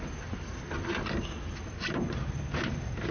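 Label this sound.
car trunk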